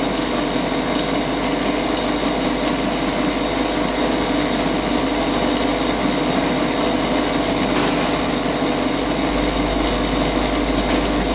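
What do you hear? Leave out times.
MK Mini vacuum casting chamber running with a steady machine hum, its vacuum pump and mixer working during a casting.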